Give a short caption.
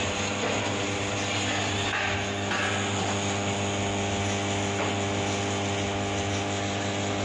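Commercial espresso machine pump running with a steady low hum while a shot pours into a cup, with a few light knocks and clinks of metal and cup against the machine.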